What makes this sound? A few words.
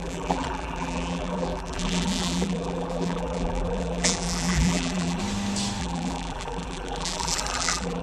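potter's wheel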